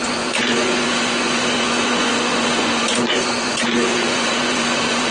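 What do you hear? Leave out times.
Small benchtop milling machine running steadily, its cutter cutting into a metal bar, with a steady motor hum.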